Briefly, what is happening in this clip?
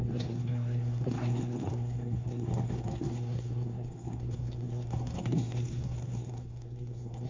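Water pouring and splashing into the basket of a top-load washing machine as it fills, over a steady low electric hum from a washer's motor or pump.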